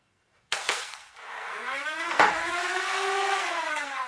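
Nerf Demolisher flywheel motors spinning up with a steadily rising whine, then winding down with a slowly falling pitch. A sharp plastic click about two and a half seconds in is the loudest sound, and another click comes just under a second in, after a moment of silence.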